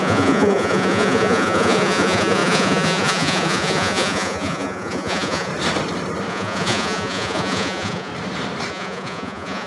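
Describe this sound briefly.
Deutz-Fahr tractor engine running at road speed as it approaches, passes and pulls away.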